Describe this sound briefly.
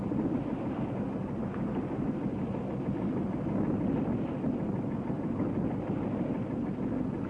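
A wooden Greek caique under way at sea: a steady, unchanging drone of the boat's engine mixed with wind noise.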